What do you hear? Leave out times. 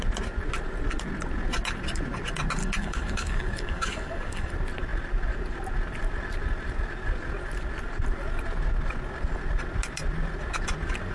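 A metal utensil clinking and scraping against a ceramic bowl of spaghetti, with chewing, heard as scattered sharp clicks that come in small clusters, over a faint steady hum.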